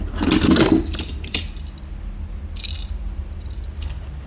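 Toy cars clattering and knocking against each other as a hand rummages through a cardboard box full of them, in a quick run of knocks over the first second and a half, then a couple of lighter clicks.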